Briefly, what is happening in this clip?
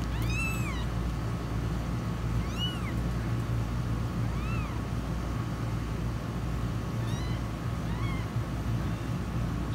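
Newborn kitten mewing.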